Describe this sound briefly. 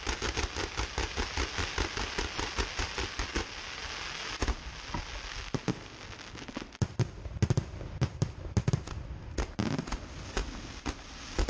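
Fireworks display.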